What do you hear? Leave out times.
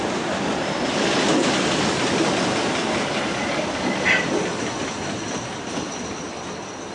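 Southeastern electric multiple-unit train running past the platform, its wheels rumbling and clattering on the track.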